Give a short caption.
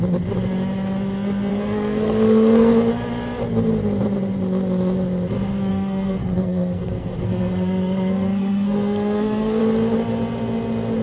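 Lexus IS race car's engine heard from inside the cockpit, running hard at high revs. The engine note climbs and falls repeatedly as the car accelerates, lifts and shifts, over road and wind noise.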